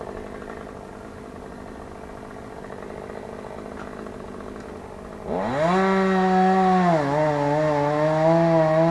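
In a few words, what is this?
chainsaw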